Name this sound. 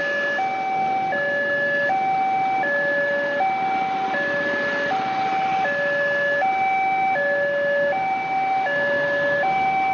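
level crossing alarm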